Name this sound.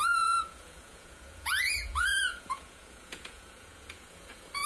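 monkey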